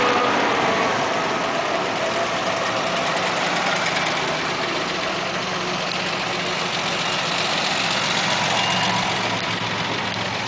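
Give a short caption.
Vintage cars driving past one after another in a slow convoy, engines running.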